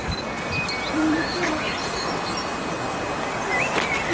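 Countryside ambience: wild birds chirping and singing over a steady background hiss, with a few short low hoot-like notes about a second in and again near the end.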